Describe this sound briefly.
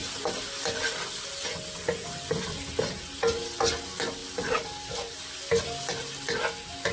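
Shrimp, sausage and shallots sizzling in oil in a granite-coated wok, with a wooden spoon stirring them.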